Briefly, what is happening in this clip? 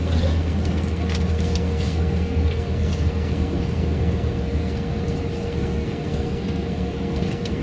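Tour coach's engine and road noise heard from inside the cabin.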